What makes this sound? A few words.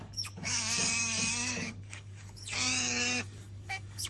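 otter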